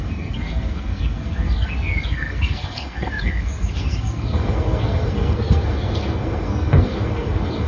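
Birds chirping and singing over a low steady rumble. After a change about halfway, the birdsong is sparser, and a single sharp knock comes near the end.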